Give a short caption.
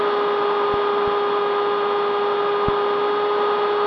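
The electric motor and propeller of a TBS Caipirinha II flying wing run at steady throttle, a steady whine with overtones.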